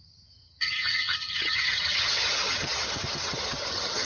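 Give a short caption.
Dung beetles deep-frying in hot oil in a steel wok.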